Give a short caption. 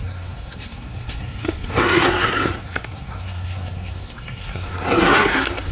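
Insects chirring steadily.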